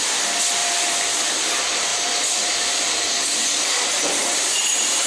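Steady mechanical noise of a gas spring factory's production hall, its automated assembly machines running, with a faint thin whine from about half a second to three seconds in.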